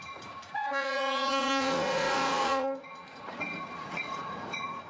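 A freight train's diesel locomotive sounds one long horn blast about a second in, lasting about two seconds, as it passes close by. After the horn, the wheels rumble and clatter over the rails.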